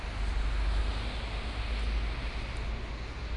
Ludwigsvorstadt-Isarvorstadt, 慕尼黑德國 - Soundwalk
From the beginning the crossroads, Then towards the station, Walking in the station platform, Direction to the station hall, Traffic Sound, Voice traffic lights